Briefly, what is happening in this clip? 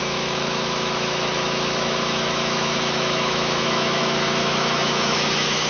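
Timberking 1220 portable bandsaw mill running under load, its gas engine driving the band blade through a red oak cant to take a 1/16-inch-thin sheet off the top.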